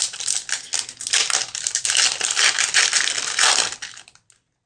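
Crinkling of a trading-card pack's wrapper as it is torn open and handled, a dense run of small crackles that stops after about four seconds.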